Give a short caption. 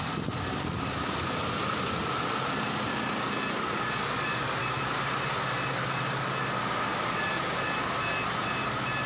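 Heavy truck's diesel engine idling steadily.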